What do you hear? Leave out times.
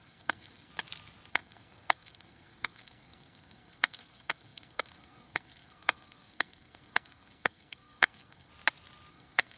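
Hand-held hammerstone striking a rock.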